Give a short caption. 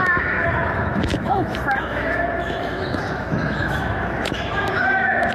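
Basketballs bouncing on a gym floor in irregular sharp thuds, with people talking nearby.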